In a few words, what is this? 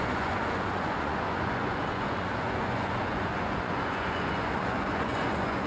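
traffic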